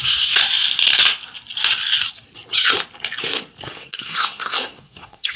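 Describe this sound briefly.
A crisp raw apple bitten into and chewed.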